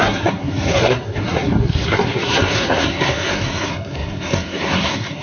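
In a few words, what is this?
plastic bag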